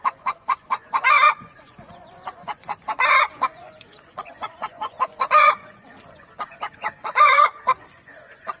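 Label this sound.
chicken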